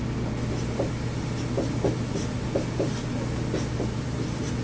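Dry-erase marker writing on a whiteboard: a string of short squeaking strokes as figures are written out.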